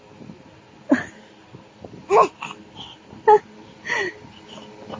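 A baby making short, breathy vocal sounds: four brief bursts about a second apart, the last one falling in pitch.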